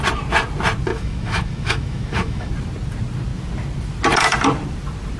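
Light, scattered metallic clicks as a Datsun 210's oil-pan drain plug is turned in by hand, then a quick cluster of louder clicks about four seconds in as a socket ratchet goes onto the plug.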